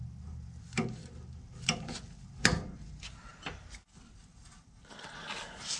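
A few separate light metallic clicks and knocks from hand tools being handled and set down, the loudest about two and a half seconds in, with some soft rustling near the end.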